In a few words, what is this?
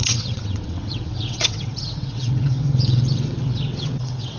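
rooster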